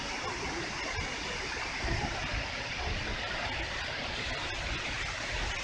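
Steady rushing of Shiraito Falls, many thin streams of water pouring down a cliff face, with a short low bump about two seconds in.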